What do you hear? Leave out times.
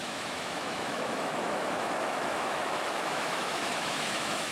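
Small sea waves breaking and washing up a sandy beach.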